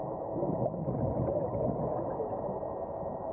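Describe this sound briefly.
Air bubbles rumbling and gurgling underwater, heard through an underwater camera, uneven and continuous.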